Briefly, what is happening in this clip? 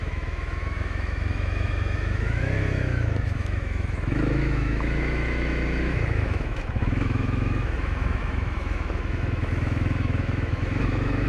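Honda CRF250L dual-sport motorcycle's single-cylinder four-stroke engine running at trail speed, its note rising and falling with the throttle.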